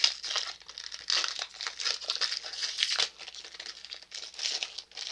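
Foil wrapper of a Pokémon Fusion Strike booster pack crinkling in uneven bursts as it is handled and torn open by hand.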